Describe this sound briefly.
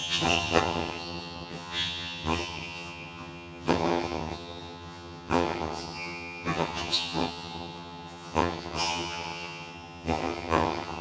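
Tennis rally play.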